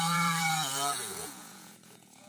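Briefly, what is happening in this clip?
Chainsaw running at full throttle, its pitch wavering as it cuts into a tree trunk.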